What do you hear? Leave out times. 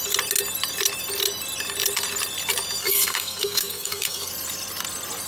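Cordless drill driving screws into a plywood cabinet in a run of short bursts, with sharp clicks and knocks in between.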